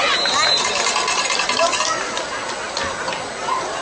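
Spectators at a football game chattering and calling out, many voices at once with no single speaker. A short, high, steady tone sounds about half a second in.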